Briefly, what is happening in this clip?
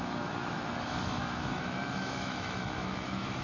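A steady low engine drone that holds at one level throughout.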